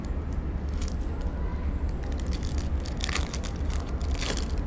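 Foil trading-card pack wrapper crinkling as it is torn open by hand, with two louder crackling tears, about three and four and a half seconds in.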